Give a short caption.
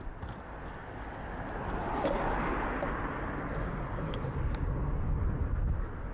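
Longboard wheels rolling on asphalt, the rumble growing as the board picks up speed.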